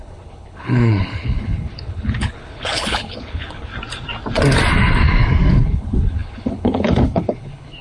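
Hooked bass splashing and thrashing at the surface beside a kayak as it is reeled in and lifted aboard. There is a loud burst of splashing about four and a half seconds in, and a few sharp knocks shortly after.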